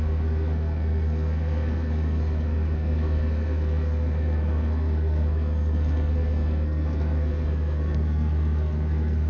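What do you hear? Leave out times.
Steady low drone of a diesel railcar's engine heard inside the passenger car.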